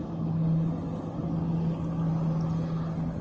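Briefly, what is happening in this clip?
Jet ski engine held at steady high revs to drive a flyboard's water jets through its hose: a steady drone at one pitch, dipping slightly in loudness now and then, over a rushing noise of water spray.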